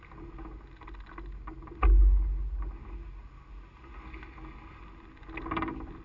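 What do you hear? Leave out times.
Wind buffeting the mast-top camera's microphone in low gusts.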